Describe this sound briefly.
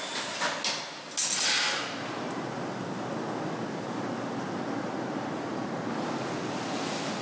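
Grand Junction 90-inch Cornish beam engine being started by hand.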